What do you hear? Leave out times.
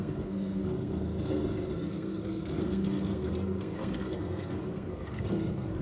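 Chairlift running: a steady mechanical hum and rumble from the moving haul cable and its wheels as the chair rides along.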